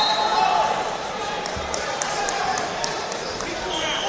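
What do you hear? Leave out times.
Many voices talking at once in a large reverberant hall, with several short, shrill referee whistle blasts from around the mats at different moments.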